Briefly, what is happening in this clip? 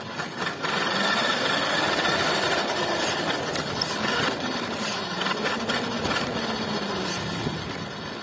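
Radio-controlled car's motor and drivetrain whining, the pitch rising and falling again and again as the throttle changes.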